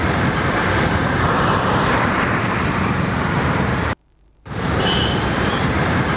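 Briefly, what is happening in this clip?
Road traffic noise at a busy junction.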